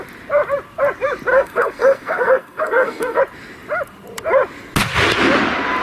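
Hunting dogs barking in quick yelps, about three a second, that pitch up and down. About five seconds in comes a single rifle shot, the loudest sound, with a trailing echo.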